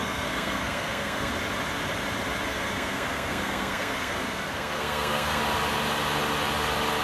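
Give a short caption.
Wall-mounted squirrel-cage blower fan running with a steady rush of air and a low hum.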